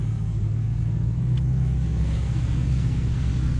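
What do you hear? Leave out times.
Pickup truck's engine running steadily at low revs, a deep rumble, as it tows the boat trailer up the sand on a strap.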